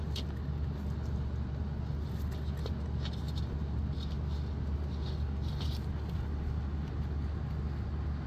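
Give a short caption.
Steady low background rumble with faint, scattered light clicks and rustles.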